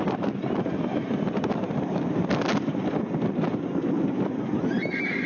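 Loud wind buffeting the phone's microphone as a steel roller coaster train speeds down the track, with the rumble of the train. Near the end a rider's scream rises and falls.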